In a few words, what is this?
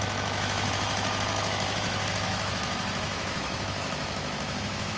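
tractor engine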